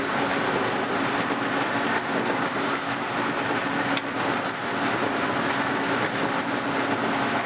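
Metal planer cutting: the single-point tool scraping along the metal workpiece as the table travels under it, a steady grinding noise over a constant machine hum. A single sharp click about four seconds in.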